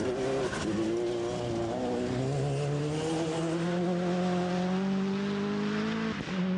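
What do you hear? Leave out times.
Billet Mitsubishi 4G63 turbocharged four-cylinder engine of a VW Polo open-class rally car, driven hard on gravel. The engine note climbs and drops back again and again as the car accelerates and changes gear.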